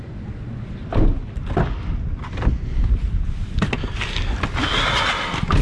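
Footsteps: a few irregular thumps over steady outdoor background noise, with a stretch of hiss near the end.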